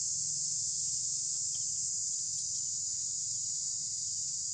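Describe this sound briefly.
A steady, shrill insect chorus droning without a break, with a low rumble underneath.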